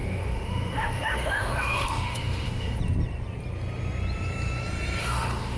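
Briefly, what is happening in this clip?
N5065 270kv brushless motor on a home-built electric scooter whining as it slows, its pitch falling steadily, over wind and wheel noise.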